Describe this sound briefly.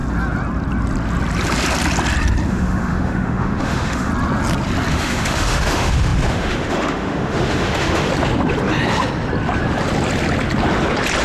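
Small waves lapping on a rocky gravel river bank, with wind on the microphone.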